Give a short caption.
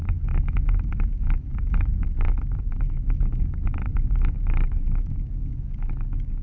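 Engine and road noise of a moving vehicle heard from inside the cab.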